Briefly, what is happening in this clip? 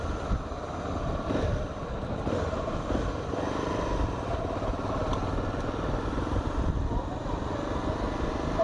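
Honda XR 250 Tornado's single-cylinder four-stroke engine running steadily as the motorcycle is ridden.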